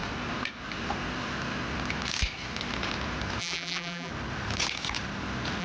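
Kitchen knife cutting through crisp fried tofu on a cutting board: a handful of separate sharp cuts and knocks against the board, the loudest about two seconds in.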